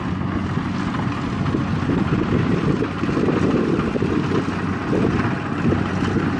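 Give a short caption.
Single-cylinder diesel engine of a two-wheel walking tractor running under load with an uneven low chugging, as it drags a trailer through sticky mud.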